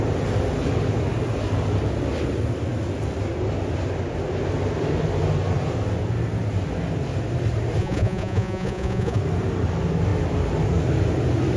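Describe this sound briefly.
A field of crate late model dirt race cars running at speed, their GM 604 small-block V8 engines making a dense, steady roar that swells and eases slightly as the cars come around.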